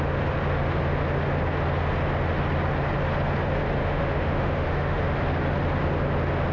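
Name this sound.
aircraft engine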